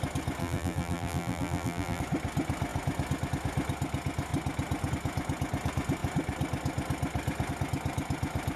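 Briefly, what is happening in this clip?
Small boat engine running steadily with a fast, even thudding beat, as on a motorized outrigger fishing boat.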